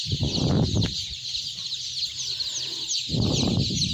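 A large flock of five-day-old Golden Misri chicks peeping without pause, hundreds of short, high chirps overlapping. A couple of low muffled noises come about a second in and near the end.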